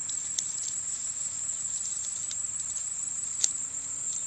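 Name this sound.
insects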